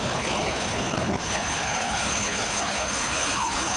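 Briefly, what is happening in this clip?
Jet engine of the Predator jet car running loud and steady.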